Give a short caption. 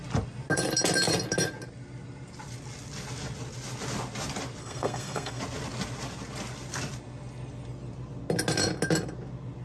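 Dishes and cups clinking and clattering while making coffee and oatmeal.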